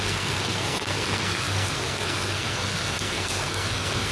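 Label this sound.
rustling leaves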